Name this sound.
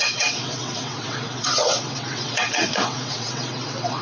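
spatula on wok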